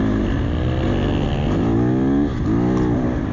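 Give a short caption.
Enduro dirt bike engine running under way, its pitch rising and falling again and again with the throttle, with occasional knocks over the steady engine noise.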